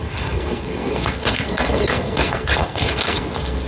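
Tarot cards being handled: a run of irregular card slaps and rustles starting about a second in.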